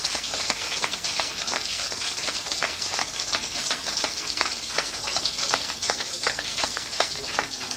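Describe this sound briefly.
Concert audience applauding: a steady, dense patter of many hand claps.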